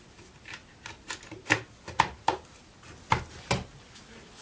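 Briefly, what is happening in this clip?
Bosch 1617 router's top housing cover being handled and fitted onto the motor body.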